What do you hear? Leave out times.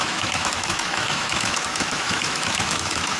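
HO scale model trains rolling across a model truss bridge.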